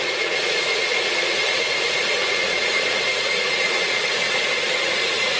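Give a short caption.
Industrial wet vacuum cleaner running steadily while sucking water off a wet floor, its motor giving a loud, even rushing noise with a high whine that sinks slightly in pitch.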